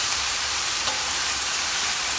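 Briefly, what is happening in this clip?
Green beans, cabbage, carrot and liver sizzling steadily in a hot steel wok.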